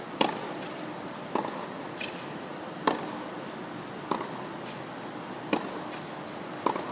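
Tennis ball being hit back and forth in a practice rally: a sharp pock of racket on ball about every second and a quarter, alternating louder and softer, over a steady outdoor hiss.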